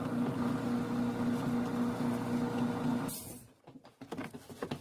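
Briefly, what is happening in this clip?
A steady machine hum with a constant low tone runs.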